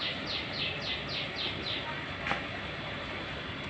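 A bird calls a quick run of about seven short falling notes in the first two seconds, over steady outdoor background noise. About two and a half seconds in, scissors snip once as an okra pod is cut from the plant.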